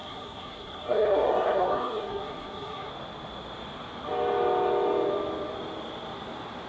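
NJ Transit train's horn sounding two blasts, each a chord of several steady tones: the first, about a second long, comes over half a second in, and the second, a little longer, comes about four seconds in.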